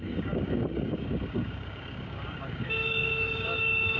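A vehicle horn sounds one steady note for about a second and a half, starting about three seconds in, over the road noise of a moving car heard from inside the cabin.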